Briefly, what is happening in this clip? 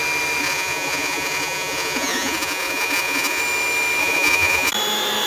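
FDM 3D printer mid-print.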